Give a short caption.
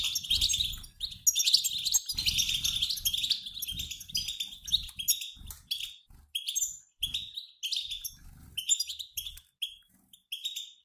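A mixed group of European goldfinches, males and females, twittering and chattering together like a flock calling in flight.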